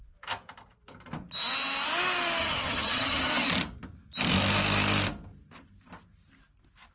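Parkside cordless drill-driver driving in a front-end mounting bolt: one run of about two and a half seconds with the motor's pitch wavering under load, then a shorter burst of about a second.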